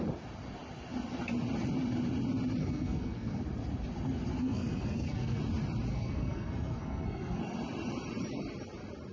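Trenitalia regional passenger train of Media Distanza coaches rolling past at close range: a steady rumble of wheels on rail with a hum underneath. The sound drops off near the end as the last coach, a driving trailer, clears.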